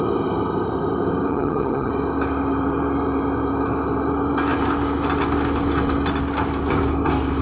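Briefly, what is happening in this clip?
LiuGong crawler excavator's diesel engine running with a steady drone as it works the boom and bucket, loading soil into a dump truck and swinging back.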